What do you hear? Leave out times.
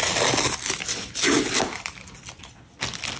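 Adhesive tape being peeled off a rolled diamond painting canvas, with its paper wrapping crinkling.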